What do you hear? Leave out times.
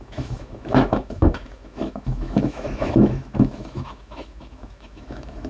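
Handling noise as a box is worked open by hand: several sharp knocks and taps.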